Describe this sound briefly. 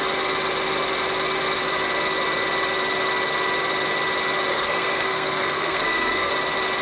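Film projector running: a steady mechanical whir and hiss with a faint fixed whine, unchanging throughout.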